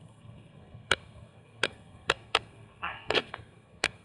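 A series of about six short, sharp clicks at uneven intervals, with a brief soft rustle-like noise just before the last two.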